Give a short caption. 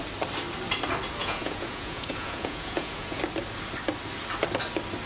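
Wire whisk beating a mashed-potato and flour batter in a bowl by hand: a quick, irregular run of small clicks and scrapes over a steady background hiss.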